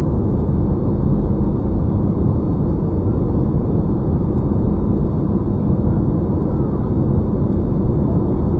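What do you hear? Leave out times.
Steady cabin noise of a jet airliner in flight, heard from a window seat over the wing: engine and rushing air with a constant low hum.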